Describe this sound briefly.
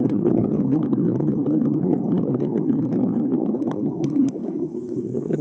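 Underwater scuba breathing heard through the camera.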